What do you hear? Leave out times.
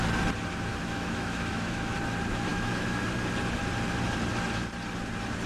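Steady mechanical hum with a steady high-pitched whine over it, stepping abruptly louder and quieter several times.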